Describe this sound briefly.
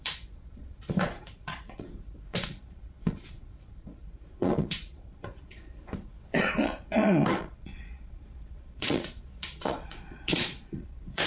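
Mahjong tiles clacking on the tabletop as players draw and discard.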